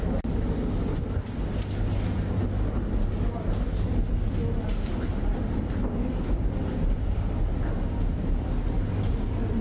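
Passengers walking through an enclosed boarding gangway: a loud, steady low rumble with footsteps and wheeled bags clattering on the walkway floor, and faint voices.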